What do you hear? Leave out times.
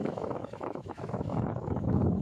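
Wind rushing over the microphone of a moving vehicle, with road noise underneath.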